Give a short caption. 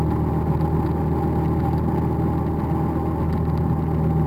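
Motorcycle engine running steadily at cruising speed, with wind and road rush, heard from the moving bike itself.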